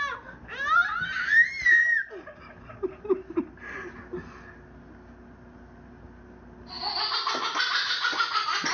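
A baby's high-pitched squeals at the start, then after a quieter stretch, hearty laughing through the last three seconds.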